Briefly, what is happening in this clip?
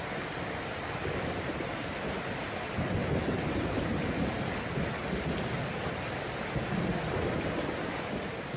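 Heavy rain pouring down in a steady hiss.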